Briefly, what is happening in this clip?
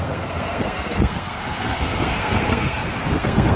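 Heavy vehicle traffic rumbling past.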